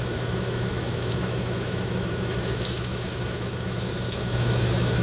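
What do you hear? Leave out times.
Spice-rubbed flat iron steak sizzling on a char-grill over a steady low hum.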